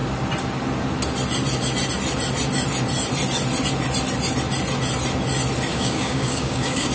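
Wire whisk scraping and stirring milk gravy in a cast-iron skillet: a quick run of rasping strokes, starting about half a second in, as the wires rub on the pan.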